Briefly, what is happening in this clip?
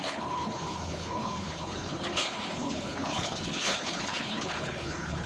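Hydraulic excavator demolishing a concrete-and-brick house: the engine runs steadily while the bucket breaks and knocks down masonry.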